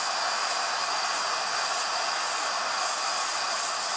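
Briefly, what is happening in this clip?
Heat gun blowing hot air steadily into a stainless flour sifter, with a Milwaukee M12 cordless drill turning the sifter's agitator through green coffee beans. This is early in the roast, with no cracking yet.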